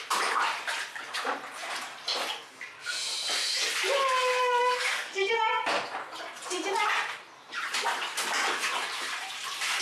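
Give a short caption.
Water poured from a plastic mug over a toddler's head and splashing in a plastic baby bathtub, in a few separate pours, mixed with a woman's and a toddler's voices.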